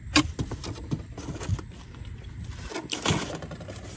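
Handling noise from a cardboard parts box being moved about: a few light taps and clicks, with a brief rustle about three seconds in.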